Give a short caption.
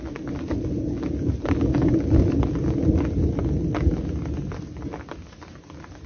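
Rolling thunder.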